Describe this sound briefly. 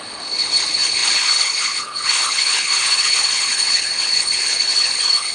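Pair of DB class 218 diesel locomotives rolling slowly past at low speed, their wheels squealing on the track in a steady high tone.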